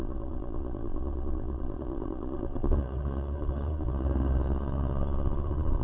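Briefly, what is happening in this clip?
Motorcycle engine running as the bike is ridden.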